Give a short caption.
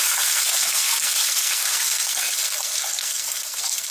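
Peeled garlic cloves tipped into hot oil in a nonstick wok.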